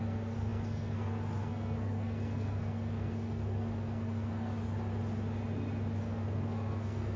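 A steady, loud low hum with a second, higher tone above it, unchanging in level, like machinery or ventilation running.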